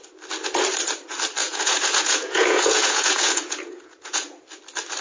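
YJ MGC 6x6 magnetic speed cube being turned by hand: a quick run of plastic clicks and rattles as the layers snap round, pausing briefly a few times in the second half.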